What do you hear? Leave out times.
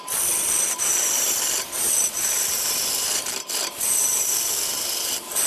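Hand-held turning tool cutting into a wooden vase blank spinning on a wood lathe: a continuous rasping scrape of wood being shaved.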